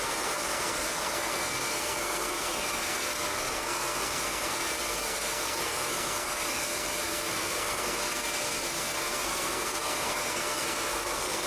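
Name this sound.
welding torch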